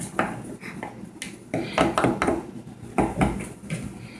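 Small plastic toy figures clicking and clattering on a wooden tabletop as they are picked out of a pile and set down one by one, in short irregular knocks.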